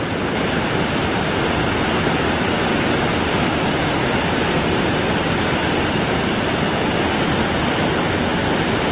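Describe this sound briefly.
Large waterfall plunging into a deep pool.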